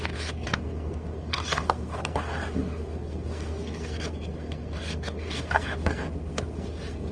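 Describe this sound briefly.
Pages of a pearl-finish patterned paper pad being turned and smoothed flat by hand: a run of short rustles and slides of paper on paper, over a steady low hum.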